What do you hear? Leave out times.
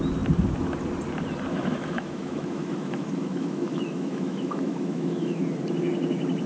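A boat's motor humming steadily, with faint scattered ticks.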